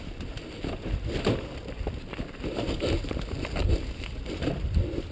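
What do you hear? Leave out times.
Mountain bike riding down a leaf-covered dirt trail, heard from a camera on the bike: rolling tyre noise and rattling over bumps, with many scattered sharp clicks and knocks and low thumps.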